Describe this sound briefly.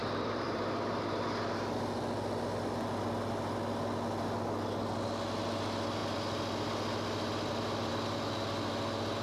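Steady engine drone heard from inside a moving vehicle, a constant low hum with hiss over it, unchanging in level.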